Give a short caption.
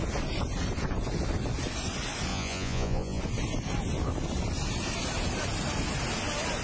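Steady loud rushing of a landslide of mud and water surging down into the mine pit, mixed with wind buffeting the phone's microphone.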